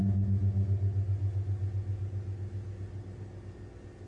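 Electric guitar through an amplifier: a low note struck just before, ringing on with a slight waver and slowly dying away.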